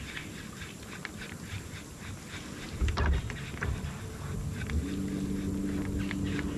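A single dull thump about halfway through, then an electric trolling motor starts up and hums steadily at a low, even pitch, over faint scattered clicks.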